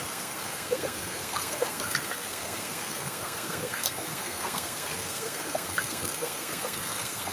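A creek running steadily, with small irregular splashes and trickles of water as hands wash a bare foot in it.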